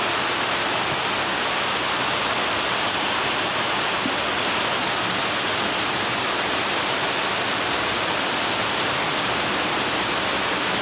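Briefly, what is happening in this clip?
Heavy rain pouring down steadily: an even, unbroken rush of falling water.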